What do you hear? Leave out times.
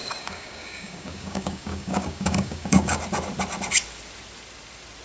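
Hand deburring tool scraping around the inside edge of a bore in a machined metal block, deburring it: irregular runs of short metal-on-metal scratches.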